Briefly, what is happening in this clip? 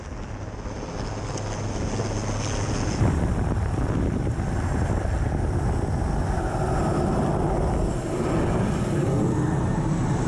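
Steady helicopter engine and rotor noise mixed with wind rushing past the open door, heard from aboard the helicopter.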